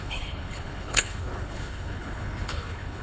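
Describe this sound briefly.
A few sharp clicks and light knocks of metal parts as a PCP air rifle's barrel is handled and seated back into its housing.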